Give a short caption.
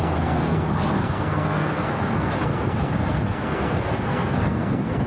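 Road traffic going by, with wind buffeting the microphone.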